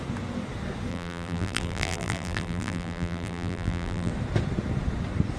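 Low, steady rumble of a passenger train at the platform, with a quick run of sharp metallic clicks about one and a half to two and a half seconds in.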